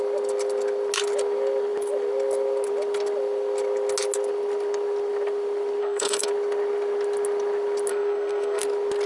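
A few light clicks and taps of wooden chopsticks against a ceramic plate and the tofu pockets as toppings are set on the inari sushi, the loudest a quick cluster of three about five and a half seconds in. Under them runs a faint steady hum, with a soft tone stepping up and down in pitch during the first half.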